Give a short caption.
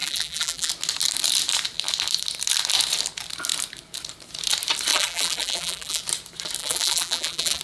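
Foil wrapper of a baseball card pack crinkling and tearing in bursts as it is ripped open by hand.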